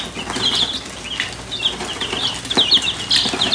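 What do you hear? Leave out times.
A brood of baby chicken chicks peeping, many short high chirps overlapping one another.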